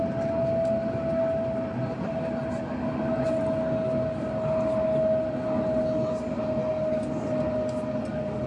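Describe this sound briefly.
Alstom Citadis 302 tram running on its rails, a steady rumble under a single whine from its electric drive that falls slowly in pitch as the tram eases off.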